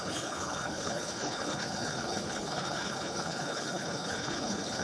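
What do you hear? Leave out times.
Hose-fed gas blowtorch burning with a steady hiss as its flame heats a copper pipe tee joint to solder it. A single short tap sounds late on.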